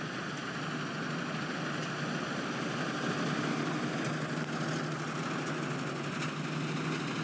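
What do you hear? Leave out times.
Self-propelled combine harvester running steadily while it cuts standing wheat: a continuous engine drone with the whirring of its cutter header and threshing machinery.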